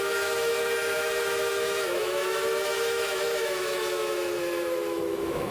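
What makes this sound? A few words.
steam whistle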